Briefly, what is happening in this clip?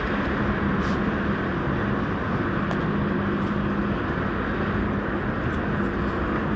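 City road traffic going by in a steady wash.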